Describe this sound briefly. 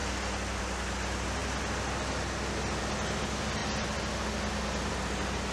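Bentley V8 engine driving a generator, running on LPG at a steady, servo-governed speed, loud and even with a constant low hum.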